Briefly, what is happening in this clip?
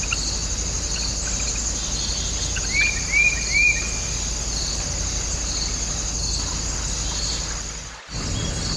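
Steady high insect chorus of crickets, with an even, regular pulse of chirps.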